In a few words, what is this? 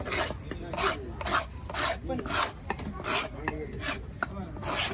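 knife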